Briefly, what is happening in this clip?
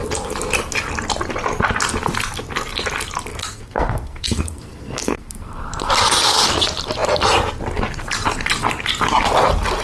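A person eating spicy mala tang soup with noodles.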